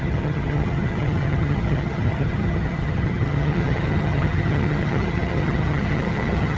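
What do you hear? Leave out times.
Steady road and engine noise from inside a car driving through a road tunnel.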